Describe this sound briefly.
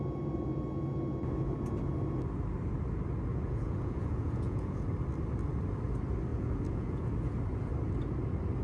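Boeing 737 MAX jet noise heard inside the cabin: the CFM LEAP-1B engines and airflow making a loud, steady rumble.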